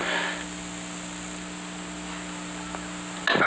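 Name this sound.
scream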